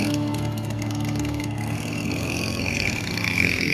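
A small motorised machine running steadily, a constant drone with a high whine over it, from maintenance work under way.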